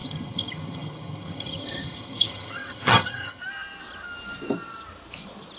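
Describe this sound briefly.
Pieces of raw meat being slapped down onto a stainless-steel tray.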